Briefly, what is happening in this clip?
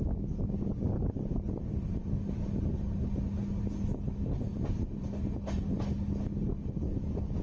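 Mandavi Express passenger train running along the track, heard from aboard: a steady rumble of wheels on rails with a low hum and a few sharp clicks.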